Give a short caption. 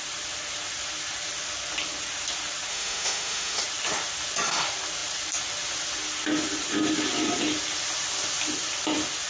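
Pastel pastries sizzling in oil in a wok over medium heat: a steady hiss.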